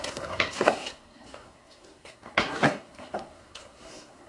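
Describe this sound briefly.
Stunt scooter clattering on concrete as the rider jumps and flicks it round for a flatground whip.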